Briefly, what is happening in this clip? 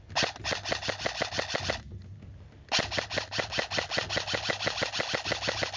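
Airsoft rifle firing on full auto.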